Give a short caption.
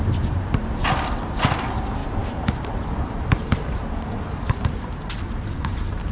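A basketball bouncing and thudding on an asphalt court, in irregular dribbles and knocks.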